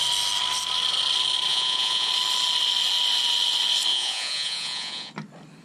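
DeWalt angle grinder running at steady full speed, then switched off about four seconds in, its whine falling in pitch as the disc spins down; a light knock follows near the end.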